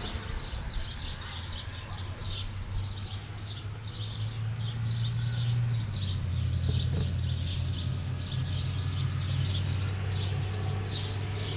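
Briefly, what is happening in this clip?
Outdoor background of small birds chirping steadily.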